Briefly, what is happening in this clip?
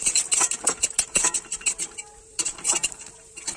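Raw peanuts frying in a little hot oil in an aluminium kadai, stirred with a metal spatula.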